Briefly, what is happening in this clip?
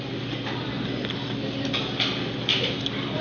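Restaurant dining-room background: a steady hum with the murmur of other people's voices, and a few short clicks.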